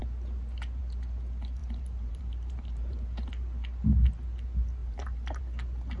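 A kitten eating wet cat food from a ceramic bowl: faint, quick chewing and lapping clicks, with a soft low thump about three and a half seconds in.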